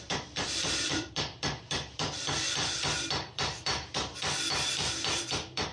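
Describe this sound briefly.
Hammer driving a punch to set rivets that fasten a new lining to a drum-brake shoe clamped in a vise.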